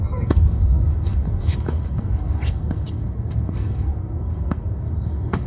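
Tennis ball being bounced and struck: scattered sharp knocks at an uneven pace over a steady low rumble, with a few faint chirps near the start.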